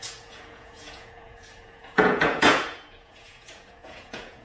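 A metal table-leg frame set down on a workbench with a clatter of two or three sharp knocks about two seconds in, with faint paper handling around it.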